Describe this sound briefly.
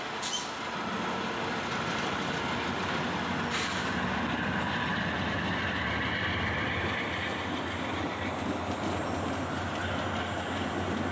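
VIA Rail passenger train rolling past.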